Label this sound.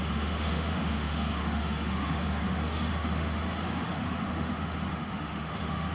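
excavator engine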